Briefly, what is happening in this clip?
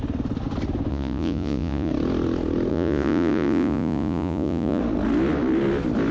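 Dirt bike engine ridden at race pace.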